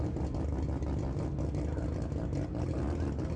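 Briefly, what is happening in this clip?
Drag car engine idling with a rough, uneven note.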